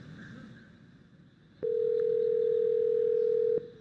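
Telephone ringback tone on a recorded outgoing call: one steady ring about two seconds long that starts and stops abruptly, the line ringing before the restaurant answers.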